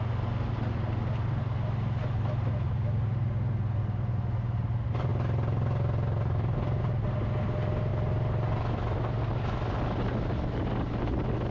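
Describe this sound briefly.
Go-kart engine running steadily under way, a constant low drone with the pitch wavering slightly.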